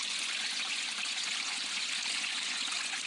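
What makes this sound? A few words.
stream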